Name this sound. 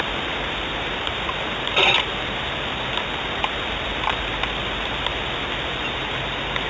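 rain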